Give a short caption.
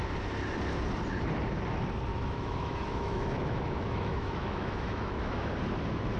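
Go-kart running flat out on a circuit, heard onboard: wind rushing over the microphone with a thin whine from the kart's drive.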